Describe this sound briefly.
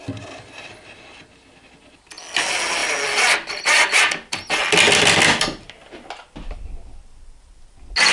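Power drill boring pocket holes through an aluminium pocket-hole jig into a pine board.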